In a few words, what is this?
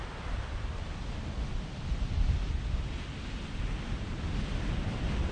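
ship horn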